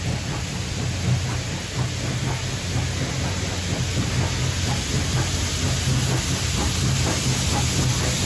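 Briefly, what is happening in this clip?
Western Maryland 1309, a 2-6-6-2 articulated steam locomotive, pulling a passenger train past close by: a deep steady exhaust with steam hissing.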